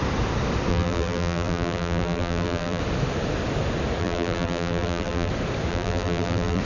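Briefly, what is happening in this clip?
Steady rush of water pouring through a dam's open spillway gates and churning in the tailwater, with wind buffeting the microphone.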